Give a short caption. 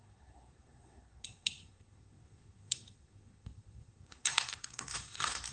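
Tiny plastic micro building bricks clicking and snapping as they are pressed onto a model by hand: short sharp clicks, some single, some in quick clusters.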